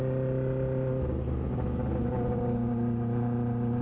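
Honda CB600F Hornet's inline-four engine running at steady cruising revs while the bike is ridden, its pitch holding nearly constant. Wind rumble on the microphone sits underneath and strengthens about a second in.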